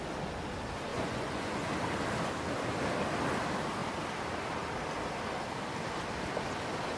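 Strong wind: a steady rushing noise with a low rumble of wind buffeting the microphone. It gets louder just after the start.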